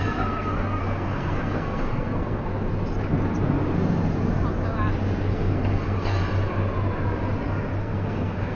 Interior Atmosphere - The V&A Museum of Childhood, Bethnal Green, London, UK
The wonderful reverberant interior spaces of the Childrens Museum. Recorded with a Mix Pre 6 II with 2 Sennheiser MKH 8020s
England, United Kingdom, 6 March 2020